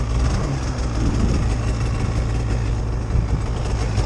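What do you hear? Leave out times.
Polaris Pro-RMK 800 snowmobile's two-stroke twin engine running hard as the sled sidehills and tips over in deep snow.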